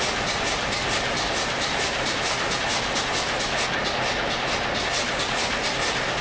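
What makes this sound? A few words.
diesel engine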